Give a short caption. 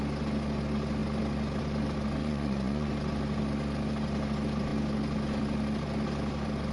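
Steady mechanical hum of a running motor.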